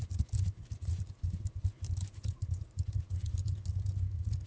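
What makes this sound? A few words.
keyboard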